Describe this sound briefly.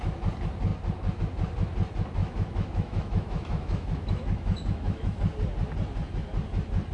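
An engine running steadily, with a fast, even thudding beat.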